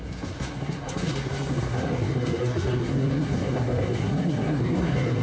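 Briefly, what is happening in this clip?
NJ Transit commuter train passing close by: coach wheels clattering over the rails and a steady low diesel drone from the EMD GP40PH-2B locomotive pushing at the rear.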